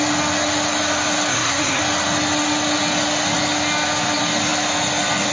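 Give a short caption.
CNC router spindle running, its bit routing an ornamental relief into a wooden panel. The noise is loud and steady, with a constant tone under it and a few faint ticks.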